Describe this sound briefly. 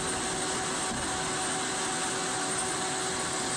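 Vermeer horizontal directional drilling rig's diesel engine running steadily, with a constant mid-pitched tone over the engine noise.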